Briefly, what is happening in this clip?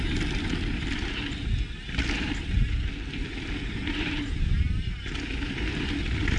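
Mountain bike ridden fast down a dry, hard-packed dirt jump trail: tyres rumbling over the dirt and wind rushing over the camera microphone, with a few brief drops in the noise.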